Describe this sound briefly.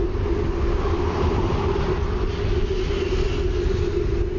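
Bicycle rolling along an asphalt path: a steady hum and rumble from the treaded front tyre on the asphalt, with cars passing on the road alongside.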